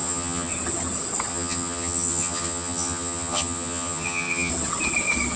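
Steady, high-pitched insect drone from crickets or cicadas, with a few faint knocks of bamboo firewood being handled.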